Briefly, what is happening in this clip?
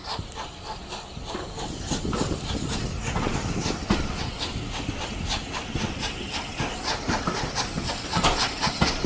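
A train running along the track, its wheels clicking steadily over the rails with rushing air noise, heard from the carriage window.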